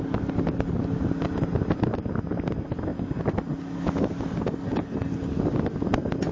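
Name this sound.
boat engine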